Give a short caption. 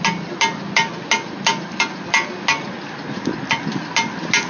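Metal spatula chopping rolled crepes into pieces against a steel griddle.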